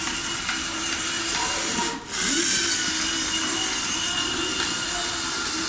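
LEGO Spike Prime train's small electric motor whirring faintly and steadily while its plastic wheels roll and rub along the plastic track. The sound drops out briefly about one and a half seconds in and again near the end.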